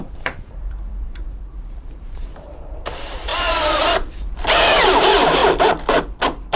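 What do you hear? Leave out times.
DeWalt cordless drill-driver driving pan head screws through plastic feet into a timber joist, in three short runs with the motor's pitch rising and falling, and sharp clicks of handling between runs.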